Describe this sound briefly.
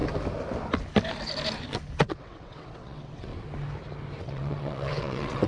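Skateboard wheels rolling on concrete, a steady grinding rumble, broken by several sharp clacks of the board popping and landing.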